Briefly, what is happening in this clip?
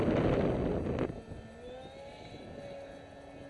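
Electric motor and 6x4 propeller of a radio-controlled Depron J20 jet flying overhead: a faint whine whose pitch drifts up and down with the throttle.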